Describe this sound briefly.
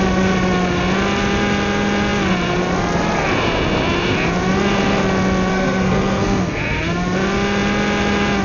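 Yellow Bee RC plane's motor and propeller running steadily, heard from on board as a constant hum with overtones.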